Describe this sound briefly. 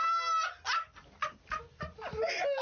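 Hearty laughter from the two show hosts, in rapid repeated bursts, some of them high-pitched.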